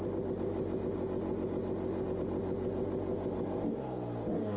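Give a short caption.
1999 Honda CR250 two-stroke single-cylinder dirt bike engine.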